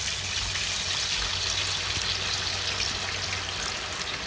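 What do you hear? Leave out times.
Raw potato fries going into hot oil in a steel pot.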